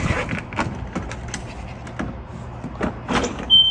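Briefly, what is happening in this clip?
A sliding door being worked open, with scattered clicks, knocks and rattles of handling.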